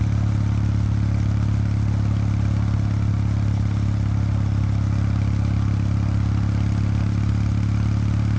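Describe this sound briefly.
Kawasaki W800 Street's air-cooled parallel-twin engine through its stock exhaust, running at a steady, unchanging engine speed while the motorcycle rides along.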